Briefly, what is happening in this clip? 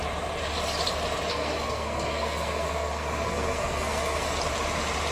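Battered banana slices deep-frying in hot oil in a wok.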